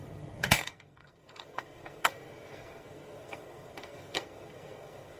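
Sharp plastic clicks and taps from a cake-type watercolour palette's plastic case being handled. The loudest click comes about half a second in, a second clear click follows about a second and a half later, and a few lighter ticks come after.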